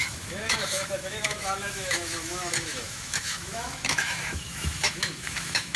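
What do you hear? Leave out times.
Two flat steel spatulas chopping kothu parotta on a hot griddle: rapid, rhythmic metal clanging over sizzling.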